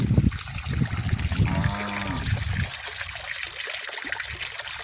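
Water pouring from a pipe tap into a concrete cattle water trough, trickling and splashing onto the water's surface. A short pitched call is heard about one and a half seconds in, over low rumbling on the microphone at the start.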